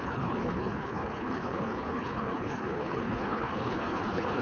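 Distant town traffic from the valley roads below, a steady even hum of vehicles with no single one standing out.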